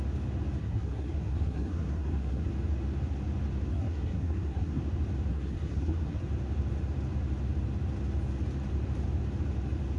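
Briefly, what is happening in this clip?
Mercedes-Benz coach heard from inside the passenger cabin: a steady low rumble of engine and road noise.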